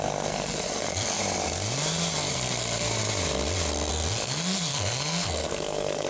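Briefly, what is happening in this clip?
Gas chainsaw running and cutting into a large log, revving up and down repeatedly.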